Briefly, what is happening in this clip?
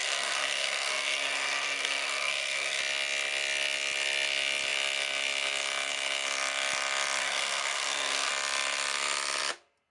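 SKIL PowerCore 20 cordless impact driver hammering 5-inch power lag screws into a wooden timber through a 5/8 socket, a steady rapid hammering.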